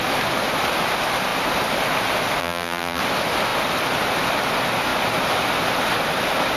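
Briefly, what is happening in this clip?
Heavy rain pouring down in a strong storm: a loud, dense, even hiss that holds steady without letting up.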